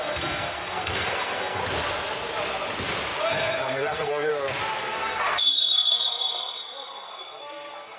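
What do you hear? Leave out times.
A basketball bouncing on an indoor court during play, over players' voices calling out.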